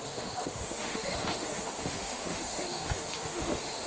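Footsteps of several people walking on a dirt path, a loose, irregular patter of soft steps, with quiet voices talking in the background.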